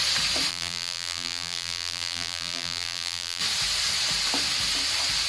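Chopped onions, tomatoes and spices sizzling steadily in ghee in a non-stick frying pan over a high flame, with a wooden spatula stirring and scraping through them.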